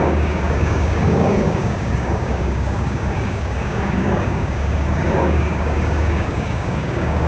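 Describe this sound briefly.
Steady low rumble of vehicles running in the distance, with no close, distinct sound over it.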